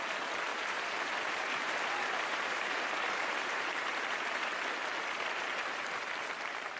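A crowd applauding, rising at once and then dying away over the last second or two.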